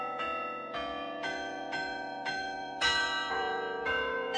Beffroi de Bergues - Département du Nord
Maître carillonneur : Mr Jacques Martel
Hauts-de-France, France métropolitaine, France, 13 June 2020